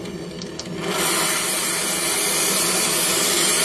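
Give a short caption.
Small gas welding torch (Donmet 132A micro) burning with a steady hissing flame.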